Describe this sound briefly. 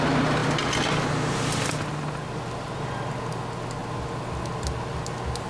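Kindling catching alight in a brick grill after a match is struck, with a rising rush of flame and a few crackles.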